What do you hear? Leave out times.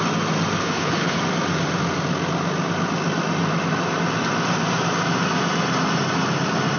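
Valtra tractor's diesel engine running steadily while it drives a rear-mounted Seppi mulcher, a continuous mechanical drone with a few faint ticks of debris.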